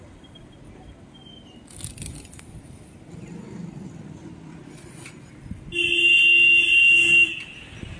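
Steady low traffic rumble, with a vehicle horn honking for about a second and a half, starting about five and a half seconds in.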